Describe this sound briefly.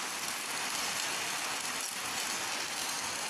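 Electric arc welding on steel.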